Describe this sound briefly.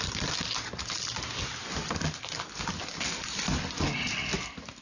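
Packing paper and wrapping crinkling and rustling as a packed item is unwrapped.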